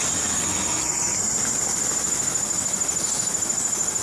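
A high-pitched insect trill runs steadily in the background as a fast, even pulsing note. It is not the filmed trig: she is a female and does not sing.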